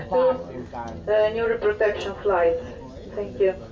Easyjet Flight 4678 from Milano Malpensa Terminal 2
Along with about 60 other flights that day, also no. 4678 was cancelled, causing uprise among the passengers. mobility is sacred...